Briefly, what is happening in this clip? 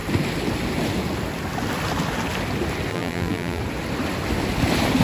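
Small waves washing onto a sandy beach.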